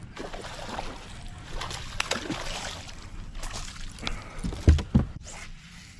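Hooked bass thrashing and splashing at the water's surface beside the boat while being fought on a bent rod, then two heavy low thumps about four and a half seconds in.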